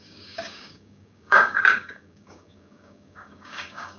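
Two sharp knocks about a third of a second apart as a tin of cat food is knocked against a plastic feeding tray, followed near the end by faint light clicks.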